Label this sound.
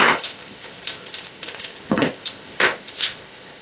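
plastic parts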